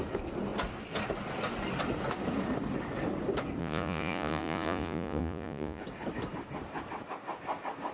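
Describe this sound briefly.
Passenger coaches of a steam-hauled train rolling past at close range, their wheels clicking over the rail joints with a heavy rumble.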